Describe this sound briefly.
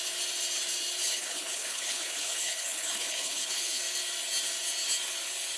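Electric mixer switching on and running at a steady speed, its motor whining and its beaters churning butter in a stainless steel bowl: creaming the butter until pale and fluffy.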